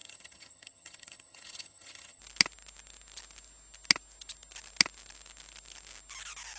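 Computer mouse clicking: three sharp clicks a second or so apart in the middle, with fainter ticks around them, over faint hiss. A short falling swish near the end.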